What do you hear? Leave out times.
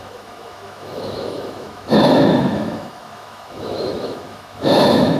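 Slow, audible human breathing close to the microphone.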